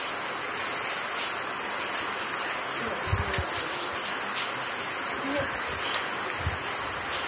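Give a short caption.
Cardboard jigsaw pieces being slid, tapped and pressed together on a glass tabletop: scattered small clicks and a few soft low thumps. They sit over a steady high hiss.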